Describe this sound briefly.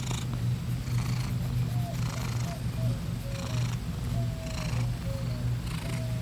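Calico cat purring steadily close up while being petted.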